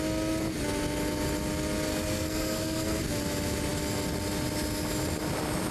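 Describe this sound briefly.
Triumph Daytona 675's inline three-cylinder engine accelerating hard through the gears, heard from the rider's helmet.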